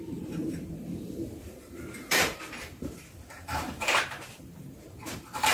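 Small metal tools and workpiece being handled at a bench vise: one sharp metallic knock about two seconds in, then a few shorter scrapes and clicks.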